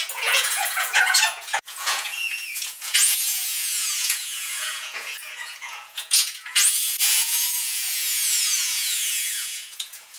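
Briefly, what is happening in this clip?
Electric drill boring into small wooden blocks on hardwood stair treads in several bursts, its whine sliding up and down in pitch as it speeds up and slows, with knocks and scraping of hand work between bursts.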